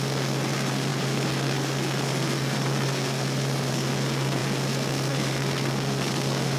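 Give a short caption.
Helicopter engine and rotor noise in flight, heard from inside the cabin: a loud, steady drone with a strong low hum under an even rush of noise.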